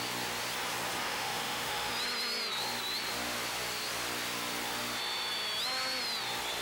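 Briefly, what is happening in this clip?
Quadcopter's electric motors and propellers whining through the analog video downlink's audio, the pitch wavering up and down with throttle, under loud steady radio hiss and a low hum.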